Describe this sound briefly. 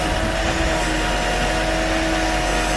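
Scania timber truck's engine running with its hydraulic pump whining steadily while the truck-mounted timber crane unloads pine logs; the whine wavers a little in pitch as the crane works.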